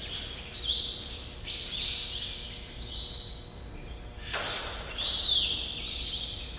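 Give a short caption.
Small birds chirping over and over, short high calls that sweep up and down, over a steady low hum.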